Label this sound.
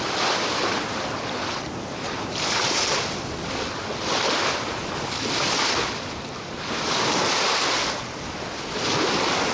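waves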